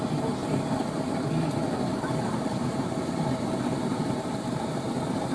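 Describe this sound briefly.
Lampworking gas torch burning with a steady, constant roar while a glass bead is heated and shaped in its flame.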